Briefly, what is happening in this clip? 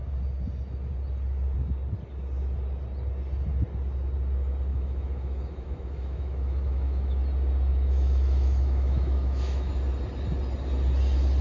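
EMD DE30AC diesel locomotives and an inspection car crossing a steel viaduct.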